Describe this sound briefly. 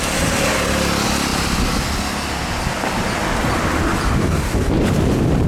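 Road traffic passing.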